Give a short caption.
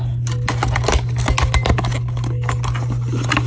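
Irregular plastic clicks and knocks as a battery-powered smoke and carbon monoxide alarm is handled and AA batteries are pushed into its battery compartment, over a low steady hum.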